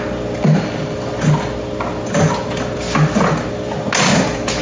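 Vinyl window blind being taken down from its mounting brackets: a series of irregular light clicks and knocks as the headrail and slats are worked loose.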